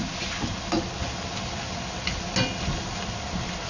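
Soy-and-fish-sauce mixture and diced vegetables sizzling in a nonstick frying pan while a spatula stirs, with a few knocks of the spatula on the pan, the loudest about two and a half seconds in. The sauce is being cooked in the middle of the pan before the shrimp and rice go in.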